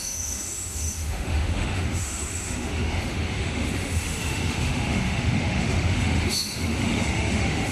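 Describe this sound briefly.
Intermodal freight wagons loaded with road semi-trailers rolling past on the track, with a steady heavy rumble and wheel squeal coming and going in high thin tones.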